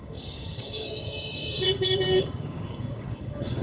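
A vehicle horn sounds, a high steady tone of about two seconds with a louder blast around two seconds in and a faint repeat near the end. Under it runs the steady low rumble of the motorcycle and street traffic.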